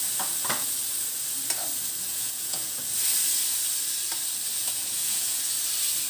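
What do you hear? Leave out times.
Soy-marinated chicken pieces sizzling loudly in hot oil in a wok as they are tipped in and stirred with a metal spoon, with the spoon clinking against the pan now and then.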